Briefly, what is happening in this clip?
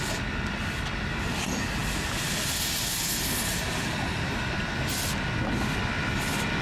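1946 Đuro Đaković-built narrow-gauge steam locomotive 83-180 working slowly.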